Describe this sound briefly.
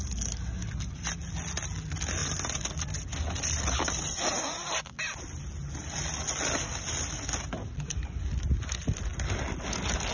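Clear plastic stretch wrap crackling and crinkling as it is slit with a snap-off utility knife and pulled off a steel roof rack, with irregular tearing and rustling throughout.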